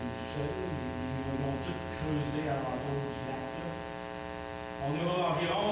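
Steady electrical mains hum with many overtones, under faint, indistinct speech that grows louder near the end.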